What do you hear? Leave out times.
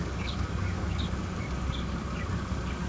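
Small birds chirping over a low steady rumble.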